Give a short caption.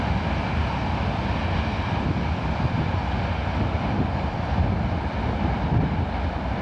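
Freight train of hopper wagons moving away on the rails: a steady rumble of wheels and wagons that slowly fades.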